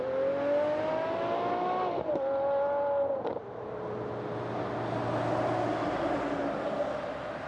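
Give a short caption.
Ferrari 599 GTO's V12 idling and revved hard at a standstill.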